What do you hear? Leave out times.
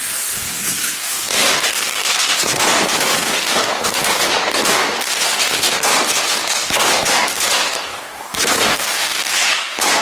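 A small chained set of consumer fireworks going off.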